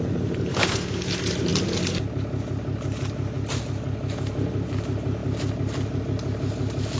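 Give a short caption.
An engine idling steadily nearby.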